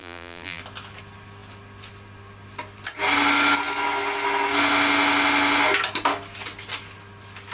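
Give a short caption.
Belt grinder grinding a steel san mai knife blade to shape the tang.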